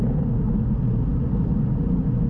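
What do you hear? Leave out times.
Steady low rumble of wind buffeting a bicycle-mounted camera's microphone, mixed with tyre noise on an asphalt road while riding at speed.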